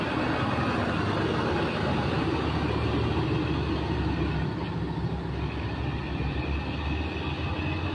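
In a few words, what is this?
truck engine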